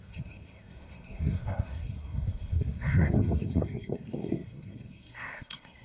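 A crow cawing three times: once about two and a half seconds in, then twice more a couple of seconds apart. Underneath, low bumping and rustling come and go.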